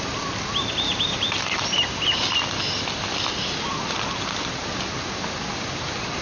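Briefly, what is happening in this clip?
Small birds chirping.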